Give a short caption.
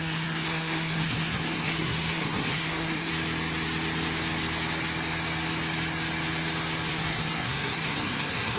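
Cessna 172's single piston engine and propeller droning steadily in flight, heard from inside the cabin, with rushing airflow noise over it.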